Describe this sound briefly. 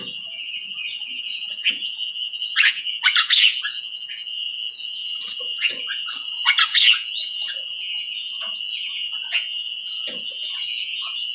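Red-whiskered bulbul calling.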